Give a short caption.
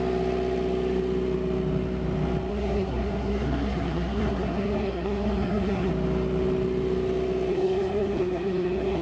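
MQ Power Whisperwatt 25 kVA diesel generator running steadily at constant speed, a loud even engine hum with a steady tone over a low rumble.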